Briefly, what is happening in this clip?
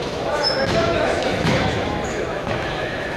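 Indoor futsal play on a hardwood gym floor: the ball is struck and bounces several times, with sharp thuds echoing in the hall. Sneakers squeak briefly, and indistinct voices of players and onlookers carry on underneath.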